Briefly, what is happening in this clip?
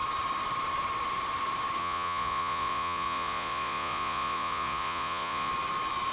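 Jet turbine whine on the flightline, a steady high tone over a rushing hiss.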